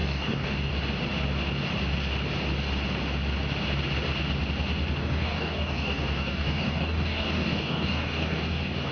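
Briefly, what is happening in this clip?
A party boat's engines running steadily under way, a constant low drone, with water rushing past the hull.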